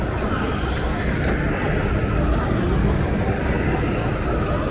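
Busy street ambience: a steady rumble of road traffic, motor scooters and cars running in the street.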